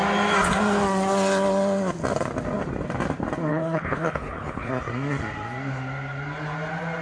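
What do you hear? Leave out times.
Rally car engine under hard throttle.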